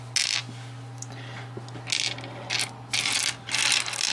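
A resealable plastic pack of chewing-gum pellets being handled and opened: a series of short, separate rattling and crinkling bursts as the packaging is worked and the hard pellets shift inside, over a steady low hum.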